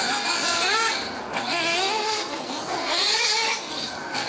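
Alpha Plus nitro engine in an RC buggy revving up and down as the car is driven around the track on its race tune: a high-pitched whine that rises and falls every second or so.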